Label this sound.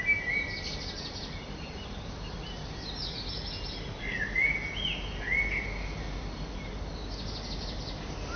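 songbird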